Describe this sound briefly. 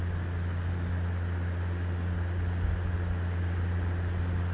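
A steady low mechanical hum with a rushing hiss over it, from a running motor or engine.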